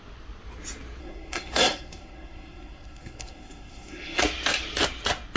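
Tarot card being handled and laid on a wooden table: a sharp tap a little under two seconds in, then a quick run of light clicks and taps near the end.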